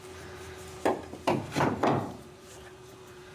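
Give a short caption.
Long screwdriver working at a car door hinge spring, with metal tapping, clanking and scraping on metal in an irregular run of knocks.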